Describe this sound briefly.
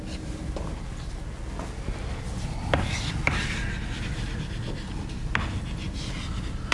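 Chalk writing on a chalkboard: irregular taps and short scratches as each letter is stroked out, over a steady low room hum.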